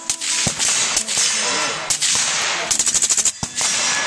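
Suppressed AR-style rifle with a titanium suppressor firing: a few single shots, then a quick burst of about eight shots just past the middle, then two more shots.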